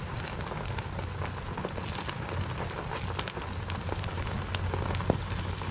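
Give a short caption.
Steady rain falling, with a wood campfire crackling in scattered sharp pops.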